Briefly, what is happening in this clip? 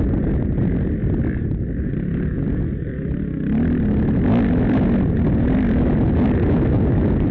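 Dirt bike engine running hard on a rough trail, its revs rising and falling with the throttle.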